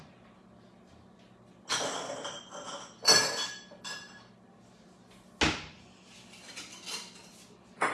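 Kitchen cupboard and countertop things being handled: a clatter about two seconds in, then a louder knock that rings briefly, then two sharp knocks, one in the middle and one near the end.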